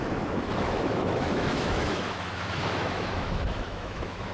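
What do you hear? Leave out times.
Surf washing onto a sandy beach, with wind buffeting the microphone.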